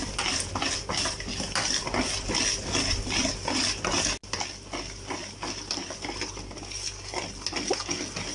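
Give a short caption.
Wire whisk beating a thick semolina batter in a plastic bowl: quick, irregular wet stirring strokes with the whisk clicking against the bowl.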